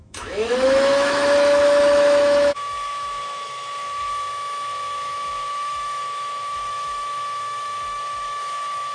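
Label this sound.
hand mixer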